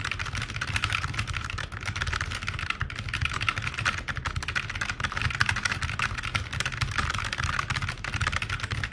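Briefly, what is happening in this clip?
Fast continuous touch-typing on a Glove80 split ergonomic keyboard: a dense stream of key clicks at about 138 words per minute, broken by a few short gaps.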